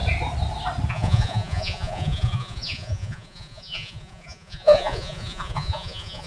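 Chickens clucking faintly, with several short, high, falling peeps through the middle and a brief louder sound about four and a half seconds in.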